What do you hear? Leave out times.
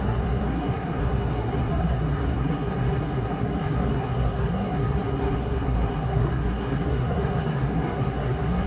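A steady hum made of several held tones over a low rumble, unchanging throughout.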